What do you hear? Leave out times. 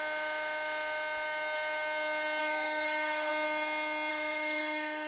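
Sonicrafter oscillating multi-tool running at its high speed setting (6) with its blade cutting a notch into a plastic shelf bracket.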